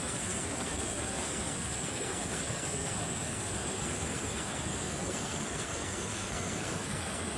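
Steady outdoor forest ambience: an even rushing noise with a high, unbroken insect buzz on top, typical of summer cicadas.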